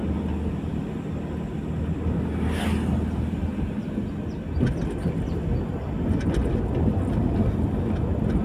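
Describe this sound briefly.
Car engine and road noise heard from inside the cabin: a steady low drone while driving.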